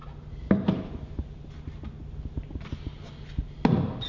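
White plastic buckets knocking together as the inner bucket of a lamb milk feeder is handled and lowered into the outer bucket: two hollow knocks about a second in, then a louder knock and a short plastic squeak near the end.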